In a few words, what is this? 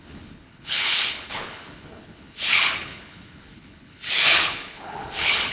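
sound installation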